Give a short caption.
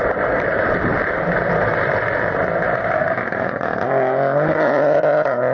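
Opel Corsa rally car passing at speed on a wet road: a building rush of tyre spray and engine.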